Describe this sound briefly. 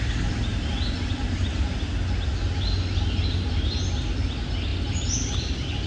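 Outdoor ambience: a steady low rumble with many short, high bird chirps scattered through it.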